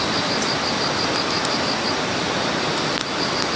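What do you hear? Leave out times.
Hardwood campfire crackling, with several sharp pops at irregular intervals, over the steady rush of a mountain stream. Insects chirp throughout in repeated short pulsed trills.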